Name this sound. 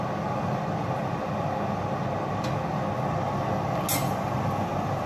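oven fan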